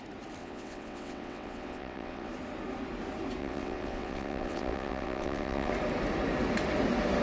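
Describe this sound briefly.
EF81 electric locomotive hauling a rake of E130 diesel railcars, approaching and drawing in alongside, growing steadily louder with a steady hum and wheel-on-rail noise.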